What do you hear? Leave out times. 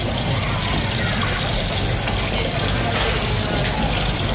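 Steady rush of running water from a tap, with a few light knocks as a fish and gloved hands are moved on a plastic cutting board.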